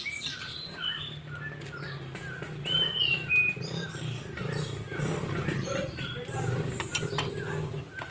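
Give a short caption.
Metal clinks of a T-wrench on a scooter's final-drive gear-oil drain bolt as the old gear oil is drained, with birds chirping throughout.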